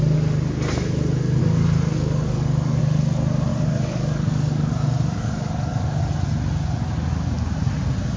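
Steady low hum of an engine running, constant throughout over a light outdoor background hiss.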